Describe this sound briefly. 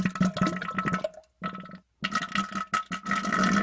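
Crude toilet noises: rasping, flatulent bursts and watery splashing, coming in several bouts with short breaks between.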